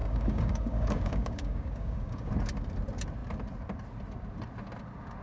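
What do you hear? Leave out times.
MGF roadster driving slowly with the roof down: its engine running at low revs, with tyres crunching and clicking over gravel.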